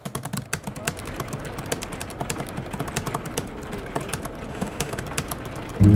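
Rapid, irregular computer-keyboard typing, many quick key clicks. Near the end a low steady tone comes in.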